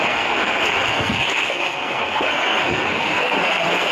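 Steady splashing and sloshing of shallow pond water as many people wade through it, plunging bamboo cone fish traps (polo) into the water.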